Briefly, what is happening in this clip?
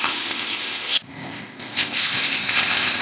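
Floured white fish frying in hot oil: a steady sizzle.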